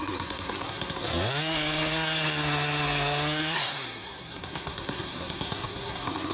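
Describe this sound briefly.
ECHO CS-590 Timber Wolf two-stroke chainsaw cutting saplings.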